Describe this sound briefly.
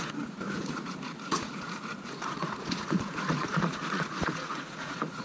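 Irregular clinks and knocks of thin lake ice breaking up as an ice breaker is hauled back across it on a rope.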